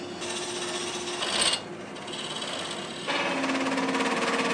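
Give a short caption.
Wood lathe running as a hand-held turning tool cuts into a spinning wooden blank, the sound changing abruptly several times.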